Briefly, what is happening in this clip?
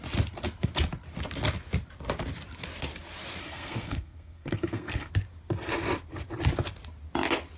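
Scissors snipping and sliding through clear packing tape on a cardboard box, with the tape tearing away and the cardboard rustling. It comes as a string of sharp clicks.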